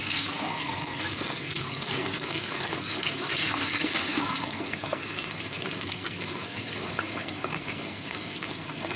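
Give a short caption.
Water running from a garden hose into a small cement fish pond, a steady pouring and trickling splash on the pond's surface as it is topped up.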